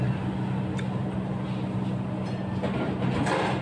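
Steady low machine hum, with a short rushing noise about three and a half seconds in.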